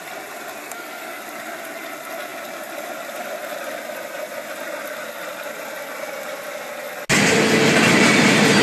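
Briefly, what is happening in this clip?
A G-scale model trolley's small electric motor whining, its pitch gliding slowly as it runs along the garden track and growing gradually louder.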